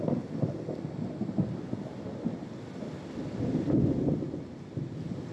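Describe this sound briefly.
Thunder.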